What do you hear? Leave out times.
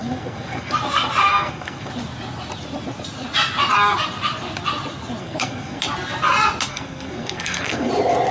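Chickens clucking in a handful of short calls.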